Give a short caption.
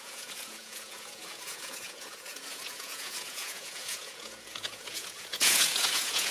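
Fig leaves and branches rustling with small ticks as a hand reaches into the tree and picks a ripe fig.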